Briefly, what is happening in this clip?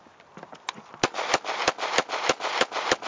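Mossberg 500 12-gauge pump shotgun with a breacher barrel firing birdshot into a wooden door's deadbolt and hinges.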